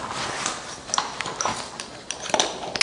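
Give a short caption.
Webbing straps and plastic buckles of a backpack vacuum harness being pulled and fastened.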